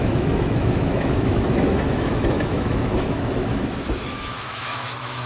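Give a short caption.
Heritage diesel locomotive working a train past on the line.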